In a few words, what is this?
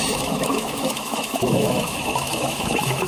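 scuba bubbles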